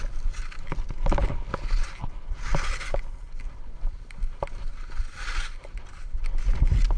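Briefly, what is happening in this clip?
Skis running over snow, with a steady low wind rumble on the camera's microphone. Hissing scrapes swell several times as the skis turn.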